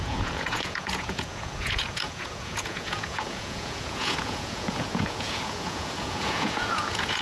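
Scattered light clicks and rattles of hose fittings and couplings being handled while a tank's drain outlet is connected to an engine pump.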